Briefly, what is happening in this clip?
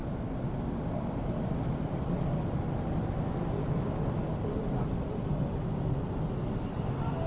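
MTR K-Stock electric train pulling into an underground platform behind screen doors: a steady low rumble that slowly grows louder.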